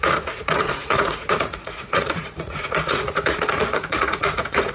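Screwdriver working Torx screws out of a cordless hand vacuum's plastic housing: a run of small, irregular clicks and taps, several a second, as the bit turns and the plastic body is handled.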